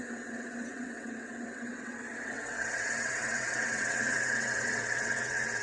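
Small CNC lathe turning a wooden blank with a 35-degree tool: a steady machine whine with the hiss of the cut, getting louder about three seconds in.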